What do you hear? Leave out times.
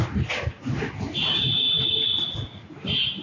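Marker pen writing on a whiteboard.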